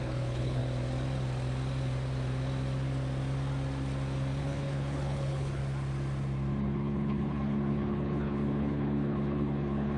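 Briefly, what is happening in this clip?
Polaris RZR side-by-side's engine running at a steady speed while driving.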